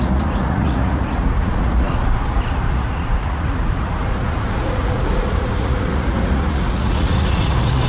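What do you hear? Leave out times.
Steady low outdoor rumble of background noise, with no distinct events.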